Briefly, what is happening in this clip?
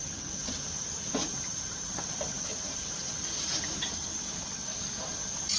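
Kitchen cooking sounds: a steady low hiss of a pan over a low gas flame with a few light clicks.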